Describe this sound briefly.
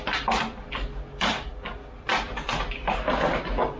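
Packaging being handled: a plastic bag crinkling and a small box and parts clicking, in irregular rustles and sharp clicks.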